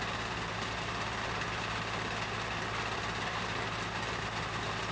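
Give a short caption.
Sand washing plant machinery running: a steady, unchanging drone with a strong low hum and an even hiss over it.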